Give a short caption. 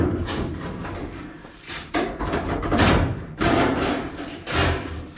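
Irregular knocks, thumps and scraping of a laser-cut steel floor panel being handled and set into a pickup cab for a test fit.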